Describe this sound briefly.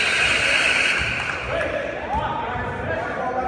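Basketball game on a hardwood gym court: a ball bouncing, with players' voices, echoing in the large hall.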